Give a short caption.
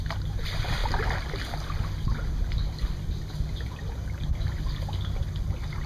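Kayak paddle strokes: the blade dipping and splashing, with water trickling off it, over a steady low rumble.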